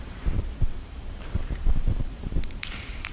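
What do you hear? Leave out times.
Irregular low thumps and knocks of handling at the altar, picked up close by the microphone.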